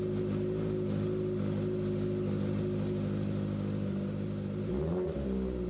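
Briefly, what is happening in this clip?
Kawasaki Ninja ZX-25R's 250cc inline-four engine idling steadily.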